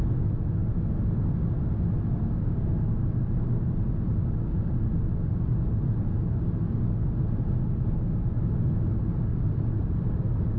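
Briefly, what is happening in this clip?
Cabin noise of a 2022 Fiat 500 1.0 Hybrid cruising at motorway speed: a steady low drone from its three-cylinder engine, blended with road noise from its Kumho all-season tyres and wind noise. The sound holds level, with no gear changes or other events.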